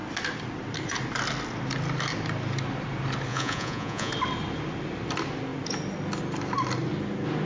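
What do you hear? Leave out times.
Plastic toy trucks handled and set down on a tabletop.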